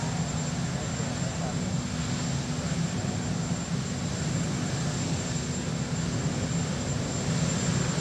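Marine One, a Sikorsky VH-3D Sea King helicopter, running on the ground with its turbine engines and rotor making a steady noise that grows a little louder near the end.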